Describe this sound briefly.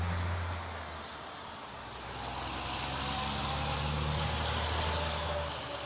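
Passing road traffic, with trucks among it.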